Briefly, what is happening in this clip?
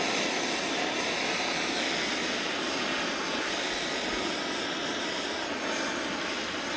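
Propane torch burning steadily, a continuous rush of flame as it chars a carved wooden morel mushroom black.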